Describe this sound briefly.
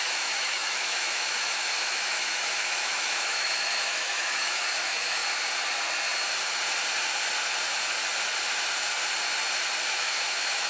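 Dyson Supersonic hair dryer running steadily: an even rush of air with a thin, steady high-pitched whine over it.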